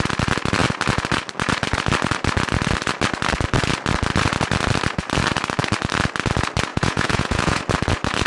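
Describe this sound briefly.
A long roll of 8,000 firecrackers (Dominator USA T736) going off in an unbroken stream of rapid bangs at a steady, high loudness.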